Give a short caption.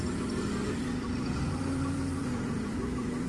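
Engine of a propane-fuelled Hyster forklift running steadily as it carries a loaded pallet.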